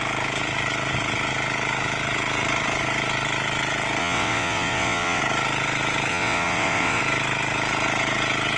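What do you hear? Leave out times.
A 10 hp power weeder's engine runs steadily while its ridger attachment pulls through the soil between okra rows.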